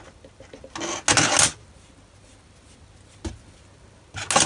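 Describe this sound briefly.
Metal clicks and short clatters from a BS-0 dividing head and a hex key being handled while the worm gear's play is adjusted.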